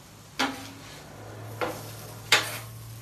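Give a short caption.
Metal spatula scraping and clinking against a steel flat-top griddle as a pile of noodles and shrimp is tossed and mixed.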